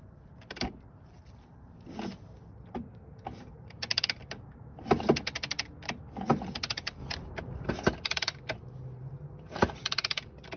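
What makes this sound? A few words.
go-kart engine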